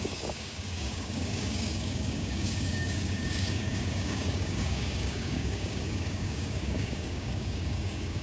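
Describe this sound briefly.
Union Pacific freight train passing.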